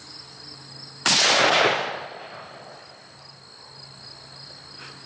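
A single shot from a .458 Winchester Magnum rifle about a second in, a sharp, very loud report that dies away over about a second. A steady high insect chorus carries on underneath.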